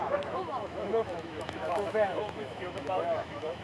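People talking, with a tractor engine running underneath.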